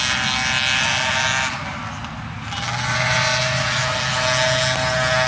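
A steady engine-like mechanical hum with a hiss over it. It dips briefly about one and a half seconds in, then a deeper steady tone joins.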